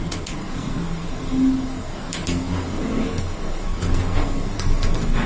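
Computer mouse clicking, faint and sparse, several clicks coming in quick pairs, over a faint low hum.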